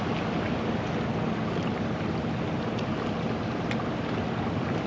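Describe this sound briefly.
Steady seaside ambient noise of wind and water.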